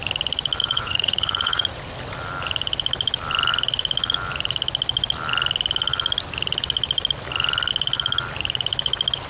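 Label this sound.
frog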